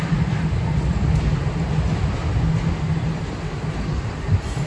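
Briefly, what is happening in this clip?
City street traffic noise: a steady low rumble of vehicle engines.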